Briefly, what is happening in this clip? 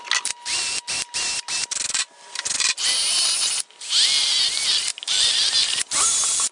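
Cordless drill running in short bursts into pine boards, mixed with ratcheting clicks, with abrupt starts and stops throughout.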